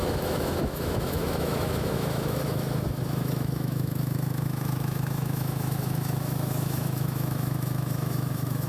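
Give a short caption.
Honda Vario 125 scooter's single-cylinder engine running on the move.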